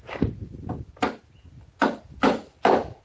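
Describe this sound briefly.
Hammer blows on a wooden deck board.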